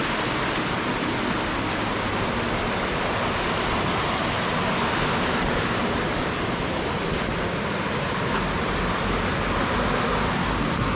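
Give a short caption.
Rushing white water of river rapids.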